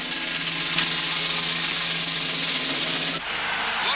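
Orchestra with a timpani roll on a held low chord, swelling in a crescendo and cutting off abruptly about three and a half seconds in.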